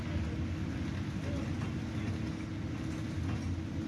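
Alexander Dennis Enviro200 Dart single-deck bus driving along, heard from inside the passenger saloon: a steady low engine drone with road noise.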